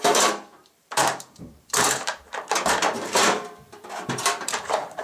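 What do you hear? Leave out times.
Hand tools clattering and scraping inside a small steel toolbox as they are taken out and the plastic tote tray is moved: a series of irregular rattling knocks with short pauses between them.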